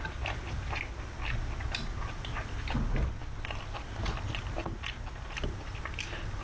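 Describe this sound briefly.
A person eating, with chewing and mouth sounds in a dense run of short clicks and smacks over a steady low hum.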